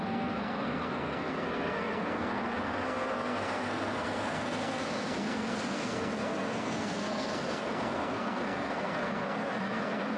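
A pack of IMCA Hobby Stock race cars racing on a dirt oval: many engines running hard at once in a steady, dense roar, with single engines' pitch rising and falling as they pass.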